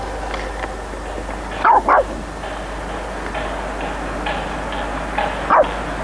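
Small terrier barking in short, high yips: two quick ones about one and a half seconds in and a single one near the end.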